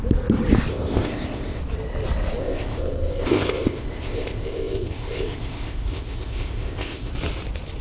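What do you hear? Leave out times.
Backpack zip and rummaging.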